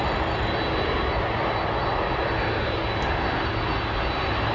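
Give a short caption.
Boeing 747-400 freighter's four General Electric CF6 turbofans running at low taxi power as the aircraft rolls past: a loud, steady jet rush with a thin high whine over it.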